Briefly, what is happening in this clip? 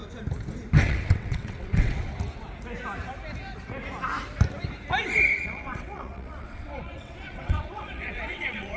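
A football being kicked during play: several sharp thuds.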